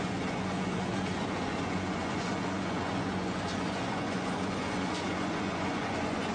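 Lindner Urraco 95 D mobile scrap shredder running steadily: a diesel drone with the grinding clatter of scrap metal being shredded, and a few faint clanks.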